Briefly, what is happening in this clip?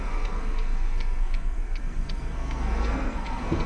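Ford Mondeo ST220 with its 3.0 V6 driving at a relaxed pace, heard from inside the cabin: a steady low engine and road rumble, with the engine itself quiet under light load.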